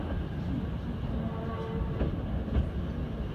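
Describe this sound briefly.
Hankyu 7000-series electric train running at speed, heard from inside the passenger car: a steady low rumble of wheels on rail, with a few sharp clicks as the wheels pass over rail joints.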